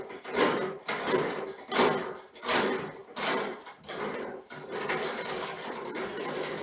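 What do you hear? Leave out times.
A hand tap cutting threads in a metal hole, turned by the handwheel of a tapping stand in short back-and-forth turns.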